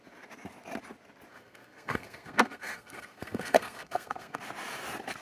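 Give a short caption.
Cardboard router box and its foam packing being opened and handled: rustling and scraping with a series of knocks and thuds.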